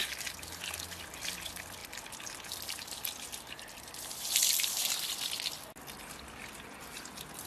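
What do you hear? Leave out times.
Water poured from a glass jug splashing over tomatoes and green peppers on a plate and dripping off as the vegetables are rinsed.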